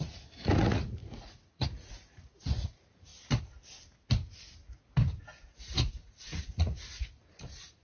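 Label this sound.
scraping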